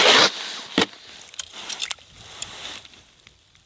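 A brief scraping rush at the start, one sharp knock about a second in, then a few faint clicks: ice-fishing gear being handled at a freshly drilled hole in lake ice.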